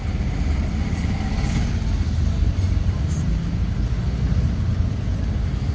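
Steady low rumble of road traffic and engines, heard from inside a car with its window open onto a busy street.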